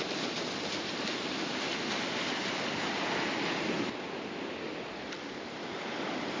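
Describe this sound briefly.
Surf breaking and washing up the sand in a steady rush, with some wind on the microphone.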